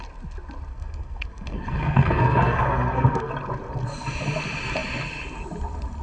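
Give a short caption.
A scuba diver breathing through a regulator underwater.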